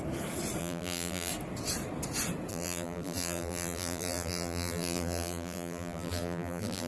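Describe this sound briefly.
A greyhound digging in beach sand with her front paws: a quick, steady run of faint scraping strokes.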